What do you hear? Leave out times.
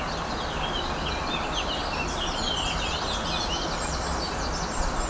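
Many small birds chirping and twittering continuously over a steady background hiss.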